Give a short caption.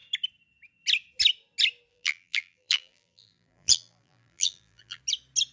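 Caged kecial kombo songbird singing in full voice: bursts of sharp, high chip notes and fast trilled rattles repeated throughout, with brief pauses between phrases.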